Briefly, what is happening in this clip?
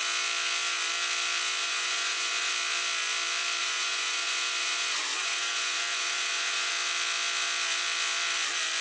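Loader tractor's diesel engine running steadily at idle, its pitch wavering briefly a few times.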